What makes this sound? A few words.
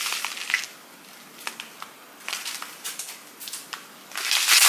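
plastic bag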